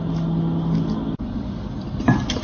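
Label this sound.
paper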